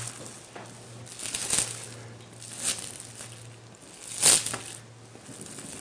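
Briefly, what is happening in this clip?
Plastic cling film (saran wrap) crinkling and rustling in irregular handfuls as it is pulled apart and smoothed flat by hand.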